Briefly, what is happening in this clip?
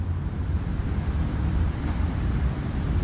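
Alexander Dennis Enviro200 MMC single-deck bus moving off and passing close by, its engine and tyres running under a steady broad hiss.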